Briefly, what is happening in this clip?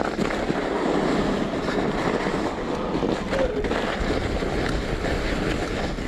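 Electric mountain bike riding down a snowy ski run over rocks: a steady rumble and rattle of tyres, suspension and frame on rough ground.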